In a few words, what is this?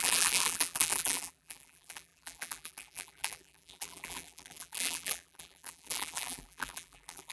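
plastic container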